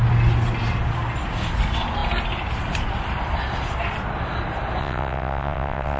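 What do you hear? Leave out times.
Outdoor ambience while walking along a grassy path: soft footsteps and rustle.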